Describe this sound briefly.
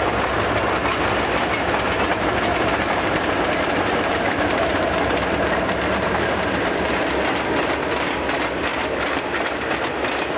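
Freight train passing.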